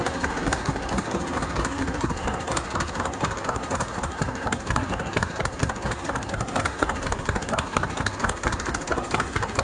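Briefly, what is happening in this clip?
1933 John Deere GPO tractor's two-cylinder engine running steadily with an even stream of exhaust beats. The beats stand out more clearly in the later part as it settles toward idle.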